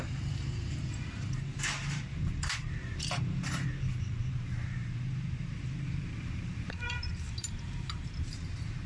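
Fiat 640 tractor's diesel engine idling steadily, with a few light metallic clinks from hands and tools working on its CAV injection pump.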